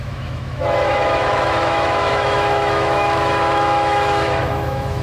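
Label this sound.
train horn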